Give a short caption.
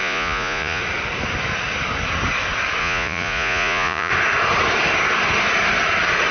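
Boeing 737-900ER's twin CFM56-7B turbofan engines at taxi power, a continuous jet whine and rushing hiss.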